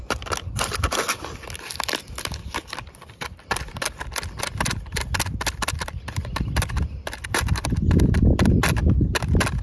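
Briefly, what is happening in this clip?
A clear plastic hook box handled and tilted in the fingers, loose metal fishing hooks rattling and clicking against the plastic in quick, dense clicks.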